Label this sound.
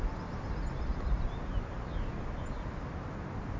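wind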